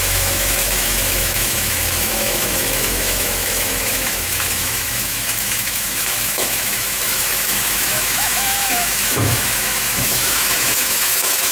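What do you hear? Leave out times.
Instant noodles and scrambled egg stir-fried in a wok, sizzling as a metal spatula tosses them and scrapes the pan.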